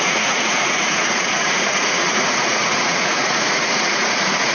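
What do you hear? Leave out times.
Wide curtain waterfall of many thin streams spilling over a mossy rock face into a shallow pool: a steady, even rush of falling water.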